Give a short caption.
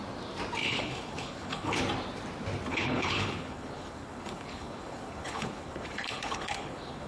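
Hand work fitting a rubber toothed timing belt onto an engine's sprockets: scattered light clicks and knocks of the belt and parts being handled.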